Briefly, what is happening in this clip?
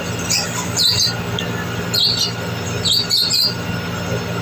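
A bird chirping in short, scattered high calls, faint over a low steady background hum.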